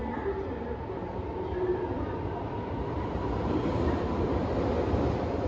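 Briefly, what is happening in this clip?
Electric commuter trains running through an underground station.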